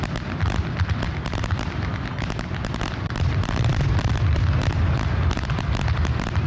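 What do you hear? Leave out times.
Fireworks display.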